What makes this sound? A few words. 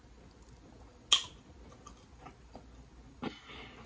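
lobster tail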